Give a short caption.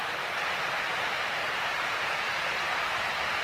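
Steady, even background hiss at a constant level, with no distinct sounds standing out.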